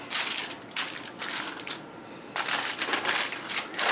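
Aluminum foil crinkling and crackling as hands press and crimp it down over the edges of a baking dish, in irregular bursts with a brief lull about two seconds in.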